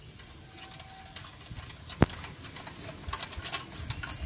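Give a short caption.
Metallic clicks and rattles of a motorcycle's stock exhaust muffler being twisted and worked off the link pipe at its loosened clamped joint.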